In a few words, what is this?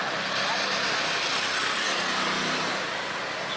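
road traffic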